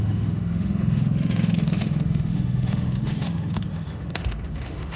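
Low, steady hum of a nearby vehicle's engine running, fading away after about three and a half seconds. Light crackles and clicks from a plastic cotton-bud packet being handled.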